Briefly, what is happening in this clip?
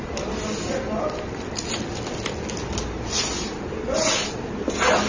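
A hand sweeping and swishing through dry, crumbled sand-and-cement powder on a smooth surface.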